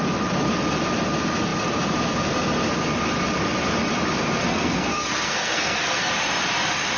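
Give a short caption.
Mebor horizontal band sawmill running and sawing a softwood log.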